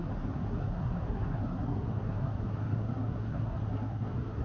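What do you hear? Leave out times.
Car driving steadily at about 25 to 30 mph, a low steady hum of engine and road noise heard from inside the cabin.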